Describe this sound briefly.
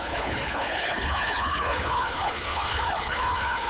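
A basketball bouncing on a hardwood gym court during play, the impacts repeating irregularly among the voices of players and spectators, all echoing in the large gym.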